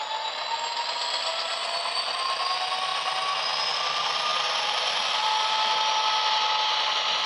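ESU LokSound recording of a Class 67 diesel locomotive's EMD two-stroke V12, played through the small speaker inside a Hornby Class 67 model. The engine note and the high turbo whine climb steadily as it powers up, then hold level. There is a single sharp click near the end.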